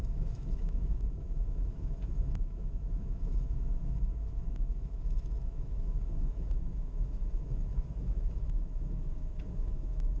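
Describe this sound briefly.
Off-road vehicle driving slowly over rough ground, heard from on board: a steady low engine and drivetrain rumble with a faint whine.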